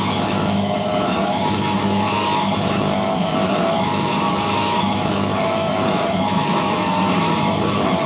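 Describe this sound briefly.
Radio and TV sets giving out a steady droning buzz and hiss of reception interference, as the signal from transmitters swinging on a pendulum comes and goes.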